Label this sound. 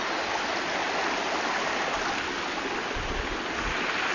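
stream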